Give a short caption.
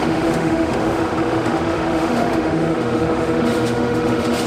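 A motorised machine hums steadily under a dense run of small clicks and clatter.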